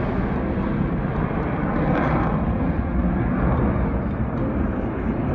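A fixed-wing aircraft flying past: loud, steady engine noise that swells slightly a few times.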